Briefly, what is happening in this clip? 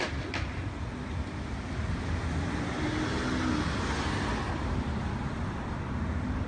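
Street traffic in a city.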